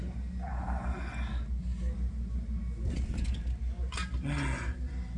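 Steady low rumble of room noise, with rustling and a sharp knock about four seconds in as the phone is handled and moved.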